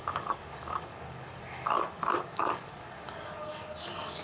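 Three short, sharp crunching clicks about a third of a second apart, about two seconds in, with a few fainter ticks before and after.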